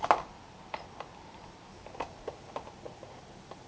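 Handling noise as a red engine cover and its tubular handle are fitted onto a mini tiller's small two-stroke engine. A sharp knock comes about a third of a second in, followed by scattered lighter clicks and taps.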